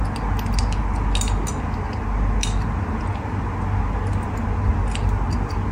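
A few faint, scattered clicks and taps as a small die-cast toy car is turned over in the fingers, over a steady low hum.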